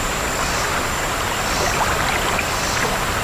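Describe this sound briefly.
Steady wash of river water moving around a sit-on-top kayak on the water.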